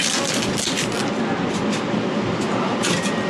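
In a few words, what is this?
handling noise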